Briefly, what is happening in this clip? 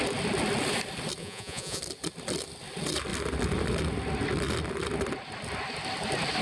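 Wind rushing over a bicycle-mounted camera's microphone at speed, with road noise underneath; the rush cuts out abruptly several times and comes back.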